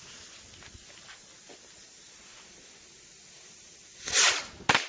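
Lit bottle rocket fuse hissing faintly, then about four seconds in the rocket goes off with a short loud whoosh followed by a sharp pop.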